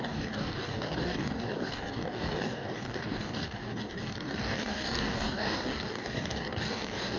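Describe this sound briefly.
Wind and road noise on a bicycle-mounted camera's microphone while riding along a street.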